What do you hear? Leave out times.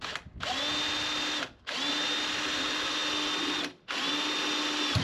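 Cordless drill boring holes into a waste water tank: a brief blip.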